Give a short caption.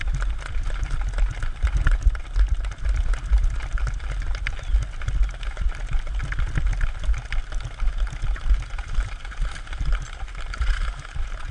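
Wind buffeting the microphone of a rider-mounted camera while Icelandic horses run through shallow water on wet sand, with hooves splashing: a dense low rumble with many sharp knocks.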